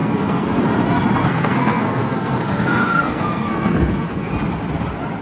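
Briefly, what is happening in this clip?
Steel roller coaster train rumbling loudly along the track as it passes close overhead.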